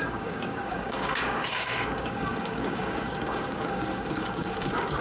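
Wire whisk beating gram-flour batter in a glass bowl, its wires ticking quickly and lightly against the glass, as ENO fruit salt is mixed in to make the batter fluffy. One louder clink about two seconds in.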